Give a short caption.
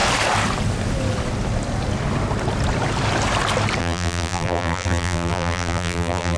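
Gentle waves washing up a sandy shore.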